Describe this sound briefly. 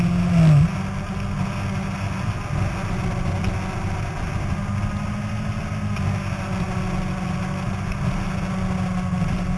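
Yamaha YZF-R6's inline-four engine running hard on track, heard from a camera mounted on the bike.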